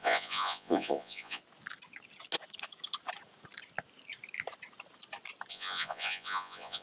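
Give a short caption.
Close-miked chewing and lip-smacking of a person eating spicy mutton curry with rice by hand, a run of irregular short wet clicks and smacks.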